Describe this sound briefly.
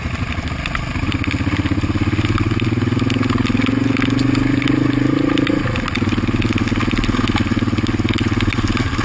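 Motorcycle engine running while the bike rides over a loose gravel and rock track, with tyres crunching and stones crackling under them.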